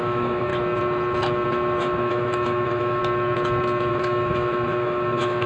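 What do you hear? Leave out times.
A steady, unchanging hum of several fixed tones throughout, with scattered short crisp crunches and crinkles from cheese-ring puffs being bitten and a foil snack bag being handled.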